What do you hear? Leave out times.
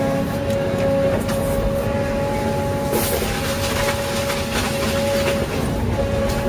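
Forestry harvester running under load, with a steady high whine that dips briefly a few times as the felling head grips and tilts a conifer.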